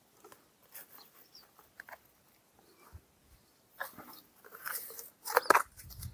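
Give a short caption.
Irregular rustling, crunching and clicking handling noises.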